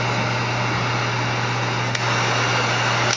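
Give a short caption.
Electric heat gun running steadily, a fan whir with a constant low hum, blowing hot air over wet epoxy resin.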